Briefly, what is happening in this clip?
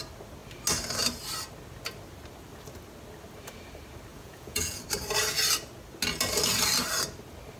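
Scattered clinks and scrapes of a metal skimmer ladle against a hammered aluminium saucepan and a ceramic bowl as boiled turnip and daikon slices are scooped out of the water.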